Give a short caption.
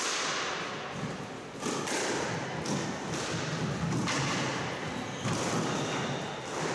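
Squash ball and racket play: the ball is struck and thuds off the court walls.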